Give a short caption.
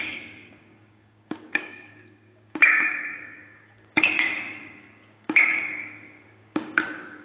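Metal climbing hardware clinking.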